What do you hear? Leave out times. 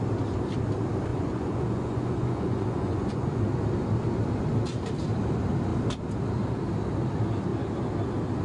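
Steady rushing drone of an Airbus A319 heard from inside the passenger cabin in flight: engine and airflow noise, with a few faint clicks here and there.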